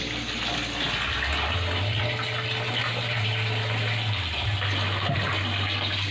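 Water running and splashing steadily, with a steady low hum underneath and a single sharp knock about five seconds in.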